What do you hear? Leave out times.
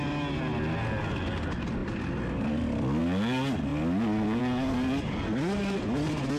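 Motocross dirt bike engine revving hard, its pitch rising and falling over and over as the throttle is opened and backed off. It is loud and close throughout.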